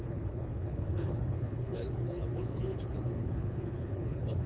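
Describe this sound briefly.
Steady low road and engine rumble inside a moving car's cabin, with a muffled, indistinct voice.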